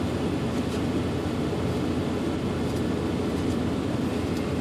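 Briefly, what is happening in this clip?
Steady low hum of a vehicle's cabin, with a few faint rustles as a hand feels through paper slips in a cap.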